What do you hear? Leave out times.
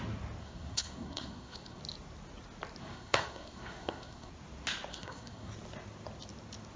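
A child chewing and slurping ramen noodles: faint wet mouth sounds with a few sharp clicks.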